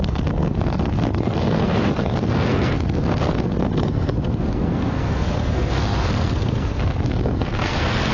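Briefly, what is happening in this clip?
Wind buffeting the microphone on a moving Kawasaki KLR650 motorcycle: a steady, loud rumble of air noise at riding speed.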